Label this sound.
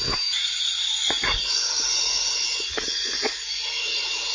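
kitchen mixer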